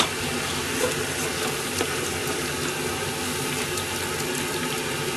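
Pans simmering on lit gas burners: a steady hiss and hum, with a sharp clink just after the start and a couple of faint knocks.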